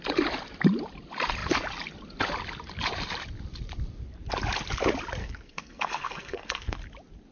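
Water splashing and sloshing in a run of irregular bursts as a landing net holding a small speckled trout is moved about in shallow water.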